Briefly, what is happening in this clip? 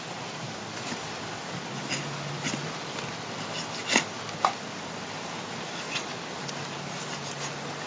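A cleaver cutting into a raw plucked duck on a stone slab, with scattered sharp clicks and taps of the blade and the handling of the carcass.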